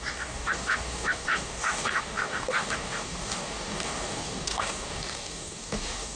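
Ducks quacking in a quick run of short calls, about three a second, over the first three seconds. A few sharp clicks follow, then a short burst of noise near the end.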